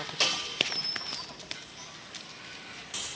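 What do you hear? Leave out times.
Outdoor street-cricket sounds.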